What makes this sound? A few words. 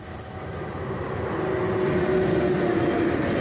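freight train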